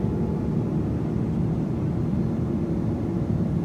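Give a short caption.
Boeing 777-200's Pratt & Whitney turbofan engines heard from inside the cabin over the wing, running steadily at climb power.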